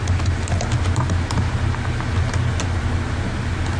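Typing on a computer keyboard: irregular key clicks, busiest in the first second and a half and then more spread out, over a steady low hum.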